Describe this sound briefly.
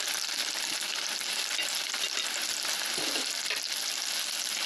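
Hot oil sizzling steadily around battered lobster pieces frying in a pan.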